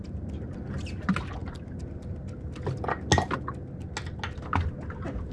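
Small waves lapping and slapping against the fiberglass hull of a drifting boat: irregular light splashes and clinks over a low steady rumble, with one sharper knock about three seconds in.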